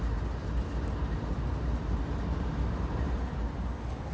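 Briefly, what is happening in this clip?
Union Pacific diesel locomotives running past at the head of an eastbound coal train: a steady low engine rumble with rail and wheel noise.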